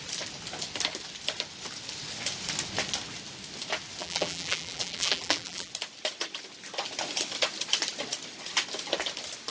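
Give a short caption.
Heavy rain and small hail pattering on the ground and nearby surfaces: a dense, steady run of sharp ticks, with no lulls.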